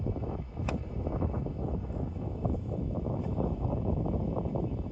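Wind buffeting a phone microphone with a steady low rumble, broken about half a second in by one sharp strike: a golf iron hitting the ball on a full approach shot.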